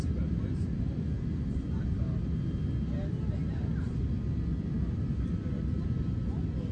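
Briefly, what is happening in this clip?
Steady low roar of an Airbus A350 cabin during climb-out after take-off, the engine and airflow noise heard from a passenger seat, with faint voices in the background.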